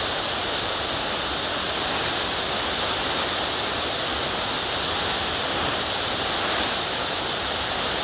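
Steady, loud hiss like static, even and unchanging, with no speech or handling sounds standing out of it.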